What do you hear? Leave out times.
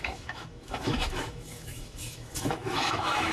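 Fingers rubbing coarse salt and black pepper into a large raw ribeye steak on a ceramic plate: irregular scratchy rubbing strokes, with a few sharper knocks.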